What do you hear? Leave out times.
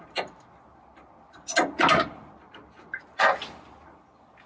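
Irregular sharp clicks and knocks, about fifteen of them, some in quick clusters, from hand work with tools and parts during a power steering hose replacement.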